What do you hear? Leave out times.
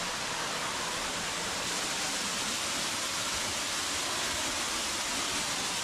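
Henrhyd Falls waterfall: a steady rush of falling water.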